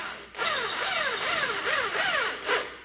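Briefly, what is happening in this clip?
Hand-held corded electric drill boring out an oil gallery plug in an air-cooled VW engine case.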